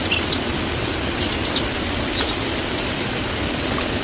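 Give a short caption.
Steady outdoor background hiss.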